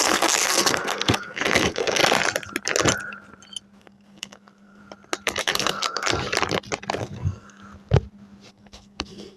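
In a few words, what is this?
foil bag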